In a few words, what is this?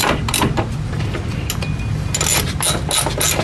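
ratchet wrench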